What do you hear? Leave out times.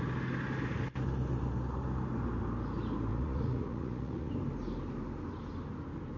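Road traffic.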